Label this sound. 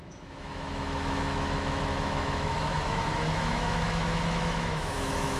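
crane engine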